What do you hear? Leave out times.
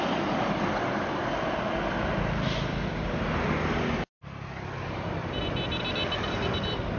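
Highway traffic: large passenger coaches and trucks passing close by, engines running and tyres on the road, with motorbikes among them.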